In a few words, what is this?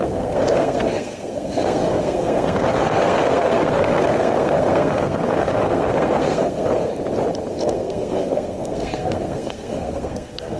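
wind and skis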